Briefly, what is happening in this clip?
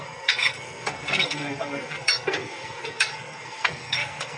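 Hand wrench working the nuts on a lorry's leaf-spring and axle mounting.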